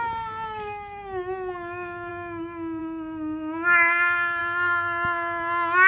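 A tabby cat giving one long, unbroken yowl, an annoyed warning as a hand reaches for its belly. The pitch sinks slowly, the yowl gets louder about halfway through, and near the end it climbs in pitch and grows louder still.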